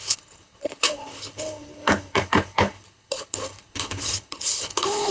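A handful of sharp clicks and knocks as a plastic yogurt pot is handled and squeezed out over a plastic mixing bowl of cake batter, with a cluster of taps about one and a half to two and a half seconds in.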